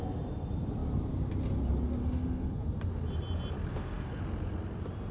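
Road traffic rumble from passing motor vehicles, steady and fairly loud, with a few light clicks over it and a brief high pulsing beep about three seconds in.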